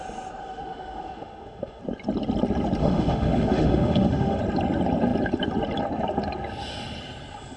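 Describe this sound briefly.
Scuba diver breathing through a regulator underwater.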